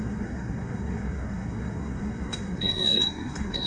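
Cuisinart vertical waffle maker's ready alert: two short high beeps about a second apart, starting near the end, as its green light comes on to signal the waffle is done, over a faint steady hum.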